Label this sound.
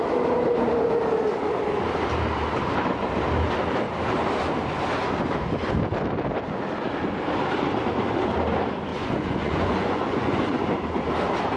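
freight train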